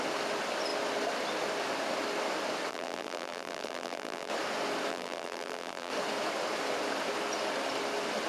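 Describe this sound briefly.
Steady rush of flowing river water.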